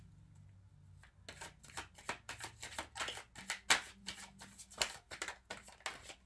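A deck of tarot cards being shuffled by hand: a quick run of sharp card clicks and slaps, starting about a second in and stopping just before the end.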